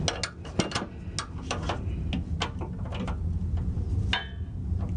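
Steel wrenches clinking and tapping against the fuel filter and fuel line fitting as a 16 mm flare nut wrench and an adjustable wrench are fitted and worked to loosen the fuel line nut. There are a dozen or so irregular sharp clicks over a steady low hum, with a brief squeak about four and a half seconds in.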